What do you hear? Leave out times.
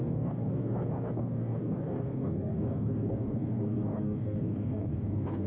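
BMW S1000RR inline-four engine running steadily while the bike is ridden, its pitch drifting a little late on.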